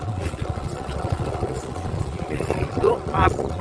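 Motorbike engine running at road speed with wind rushing over the microphone, heard from on board the moving bike. A voice comes in near the end.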